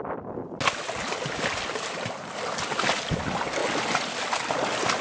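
Wading through shallow marsh water under a skin of thin ice: ice crunching and crackling underfoot with water sloshing, a dense run of small cracks and splashes.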